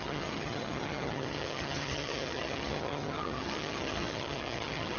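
Freight train of autorack cars rolling past close by: a steady rumble and rattle of steel wheels on the rails, with a brief high wheel squeal about half a second in.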